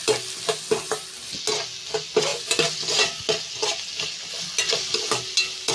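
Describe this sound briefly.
Chopped onion frying in hot oil in a kadai, sizzling while a wooden spatula stirs it, with many quick scrapes and taps of the spatula against the pan.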